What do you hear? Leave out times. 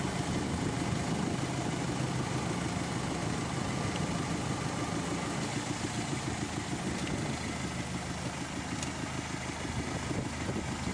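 3.0-litre turbo-diesel outboard motor running steadily under load, pushing the boat along at low speed, with a fast, even pulse to its beat.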